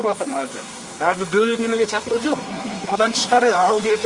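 A man speaking, with steady outdoor background noise underneath.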